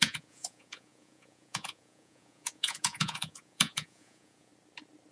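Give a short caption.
Computer keyboard typing in several short bursts of keystrokes with pauses between.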